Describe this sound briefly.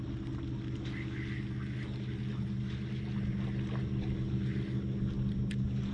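Steady engine drone, growing gradually louder.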